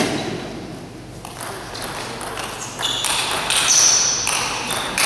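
Table tennis rally: the ball clicking in a quick string of sharp hits off the paddles and the table.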